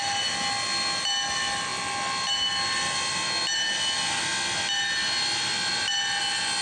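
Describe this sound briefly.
1913 0-4-0 saddle-tank steam locomotive hissing steam.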